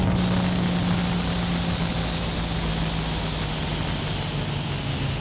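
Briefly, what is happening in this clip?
Correct Craft inboard motorboat under way: its engine runs steadily under a rush of water and wind.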